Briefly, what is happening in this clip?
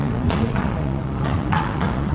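Table tennis rally.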